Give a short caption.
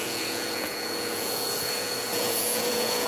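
Bissell OnePass upright vacuum cleaner running with a steady whine as it sucks at a pile of deflated balloons and styrofoam pieces on carpet.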